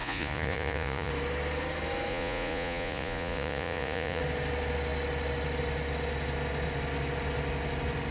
Sound effects > Vehicles
VEHCar-Samsung Galaxy Smartphone, CU Start, Idle, Toyota Highlander Nicholas Judy TDC
A toyota highlander car starting and idling.